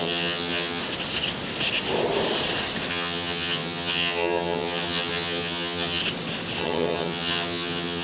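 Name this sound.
crochet hook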